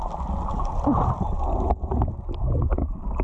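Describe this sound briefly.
Muffled underwater sound picked up by a camera held below the surface: a steady rush of moving water against the housing, with scattered clicks and knocks.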